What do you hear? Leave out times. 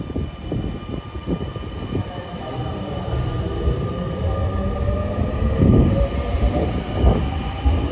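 A Semboku Rapid Railway 5000 series electric train (set 5501F, with renewed traction equipment) pulling out and accelerating.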